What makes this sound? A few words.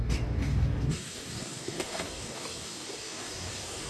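frying pan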